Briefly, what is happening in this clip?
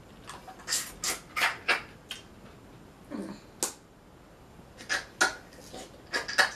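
Close-up eating noises of someone picking at and eating boiled Dungeness crab: sharp clicks and cracks of shell and mouth, coming in three clusters of quick clicks.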